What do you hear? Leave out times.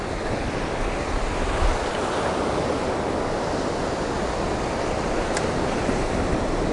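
Ocean surf breaking and washing around the shallows in a steady rush.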